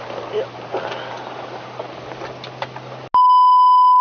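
Strong wind buffeting the microphone, with a few brief voice fragments. A little over three seconds in, a loud steady test-tone beep starts abruptly.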